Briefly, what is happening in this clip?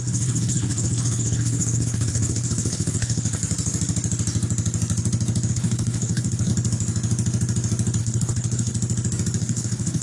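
Honda Grom's 125 cc single-cylinder engine running through an M4 exhaust with its baffle removed, idling steadily.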